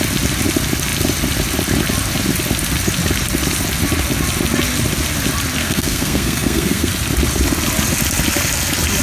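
Green beans and onions sizzling and bubbling steadily in a frying pan over a wood fire, with a few faint clicks.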